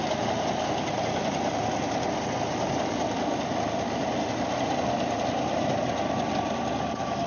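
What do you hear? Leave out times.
Tractor engine running with a tractor-driven wheat reaper working.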